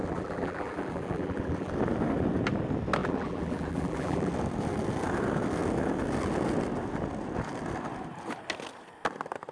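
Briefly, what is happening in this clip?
Skateboard wheels rolling over rough concrete and asphalt, swelling and fading, with sharp clacks of the board striking the ground about half a dozen times.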